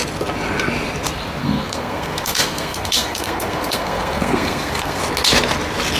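Cooked king crab being torn apart by hand: the spiky shell cracks in sharp snaps as the legs are broken off and the meat is pulled out. The loudest snaps come about two and a half seconds in and again about five and a half seconds in, with smaller clicks between.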